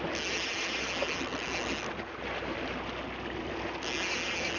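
A trolling boat's engine running steadily with water rushing past the hull. A hiss comes on twice, for about two seconds just after the start and again for the last second.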